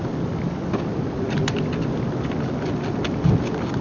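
Light clicks and taps of hands handling and fitting the plastic side cover of a chainsaw. There is a sharper click about one and a half seconds in and a dull knock near the end, over a steady low background noise.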